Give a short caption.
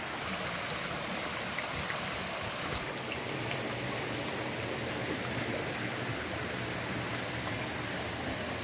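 Shallow jungle stream running steadily over rocks.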